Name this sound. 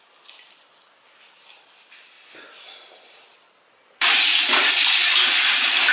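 faucet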